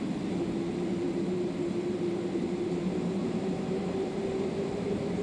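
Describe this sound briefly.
Boeing 767-300's jet engines heard from inside the cabin, spooling up to takeoff thrust.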